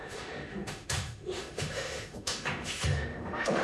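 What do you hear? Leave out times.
Scuffs and light slaps of bare hands and feet on a concrete wall as a person climbs and braces against it.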